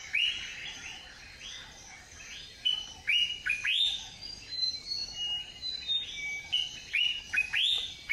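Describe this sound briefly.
Many small birds chirping and twittering, a dense mix of short, sharp calls that rise and fall, over a faint steady high-pitched hum.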